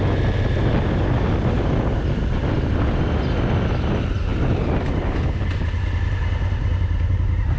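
Motorcycle running steadily on the move, its engine mixed with a steady rush of wind and road noise.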